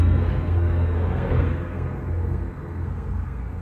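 A steady low hum under a rumbling hiss that fades away over a few seconds.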